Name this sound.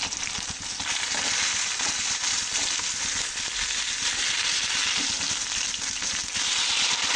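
frying fish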